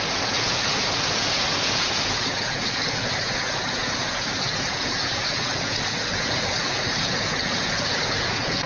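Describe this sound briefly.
Chicken feet peeling line machinery running.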